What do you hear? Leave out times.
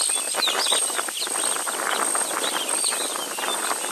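Outdoor bush ambience: small birds chirping over a steady high-pitched whine.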